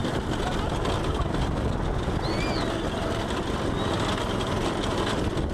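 Go-kart driving over rough field ground: the engine running under way, buried in heavy wind rush and the rattle and jolting of the kart picked up by a helmet-mounted camera.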